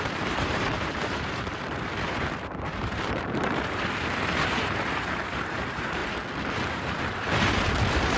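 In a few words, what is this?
wind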